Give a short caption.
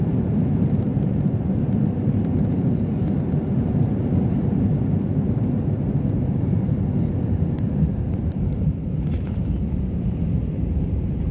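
Jet airliner cabin noise during landing on the runway: a loud, steady, deep rumble of engines and rolling.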